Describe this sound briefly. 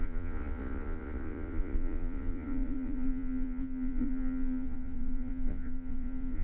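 Jeep Wrangler engine running as the Jeep drives, heard through a GoPro on the front bumper.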